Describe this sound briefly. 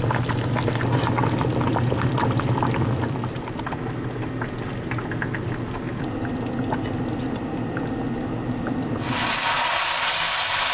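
Hot enamelled cast-iron pan sizzling.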